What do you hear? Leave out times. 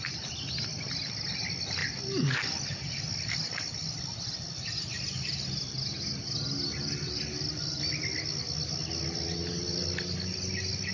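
Outdoor ambience of insects chirring steadily at a high pitch, with birds calling.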